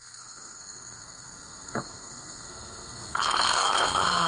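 Lego Power Functions electric motor running with a steady high whine. About three and a half seconds in, a much louder rattling clatter of the plastic mixer parts joins it, with a few sharp clicks near the end.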